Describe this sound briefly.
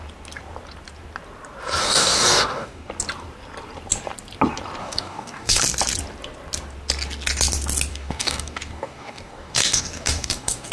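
Close-up eating sounds of balut: a few sharp clicks, chewing and crunching.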